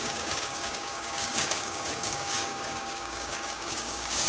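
Plastic rain poncho rustling and brushing against the microphone, in soft irregular swells. Under it, a faint steady whine from the inflatable costume's blower fan.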